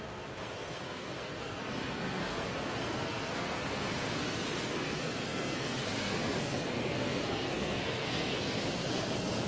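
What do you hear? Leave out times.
Small waves breaking and washing onto a sandy beach, with wind rumbling on the microphone.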